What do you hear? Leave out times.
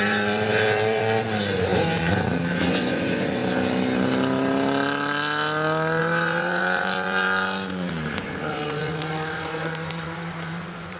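Several classic Mini race cars with BMC A-series engines accelerating hard through the bends.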